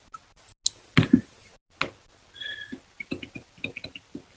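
Stylus tapping and writing on a tablet screen: a few sharp taps, the loudest about a second in, then a run of light ticks as a handwritten term is erased and rewritten.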